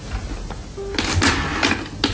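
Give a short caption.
A run of sharp, irregular mechanical clicks and knocks, several coming in quick clusters, with a few brief low tone blips between them.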